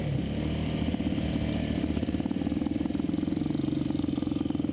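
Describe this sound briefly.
Yamaha 125 dirt bike engine running close to the microphone, its pitch rising and falling with the throttle as it rides.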